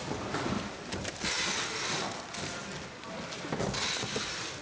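Plastic food bags crinkling and rustling as they are zipped and packed into boxes by hand, with irregular light knocks of packing.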